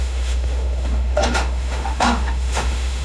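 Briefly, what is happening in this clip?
A few sharp knocks and clatters from the plastic body and lid of a twin-tub washing machine being handled.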